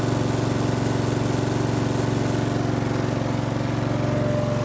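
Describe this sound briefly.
Toro Greensmaster 3100 riding greens mower's engine running steadily.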